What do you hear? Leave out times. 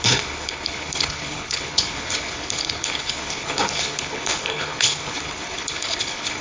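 Irregular light clicks and taps of small hard plastic toy parts being pried with a thin metal tool and handled, as the wheels are worked out of a transforming robot figure's vehicle section; a few clicks are sharper than the rest.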